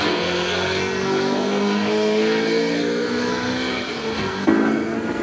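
Group A Honda Civic race car's engine revving up hard under acceleration, its pitch climbing steadily for several seconds, then dropping with a sudden jolt just past four seconds in, as on a gear change. Heard through a television's speaker.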